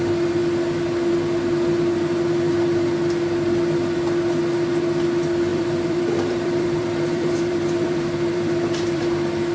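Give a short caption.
Steady hum of a running kitchen fan motor, one even drone over a broad whoosh.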